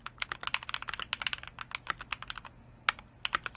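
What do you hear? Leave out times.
Keychron V1 mechanical keyboard with MMD Mint Blue switches being typed on quickly and steadily, a dense run of keystroke clicks with a few short pauses.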